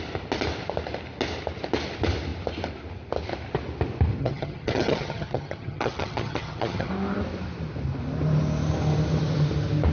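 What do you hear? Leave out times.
Aerial fireworks going off: a rapid, irregular string of bangs and crackles, some sharp and loud, others more distant.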